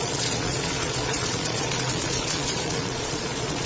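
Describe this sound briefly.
Sliced shallots, green chillies, dried red chillies and curry leaves sizzling steadily as they fry in hot oil in a heavy black pot. A steel spoon stirs them.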